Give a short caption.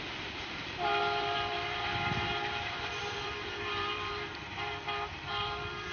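Diesel locomotive air horn, a ZCU-20 leading an express train, sounding a chord of several notes.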